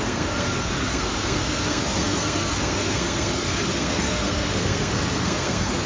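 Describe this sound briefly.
Plastic film pelletizing line running: a steady, loud machinery noise, an even hiss with a constant hum in it.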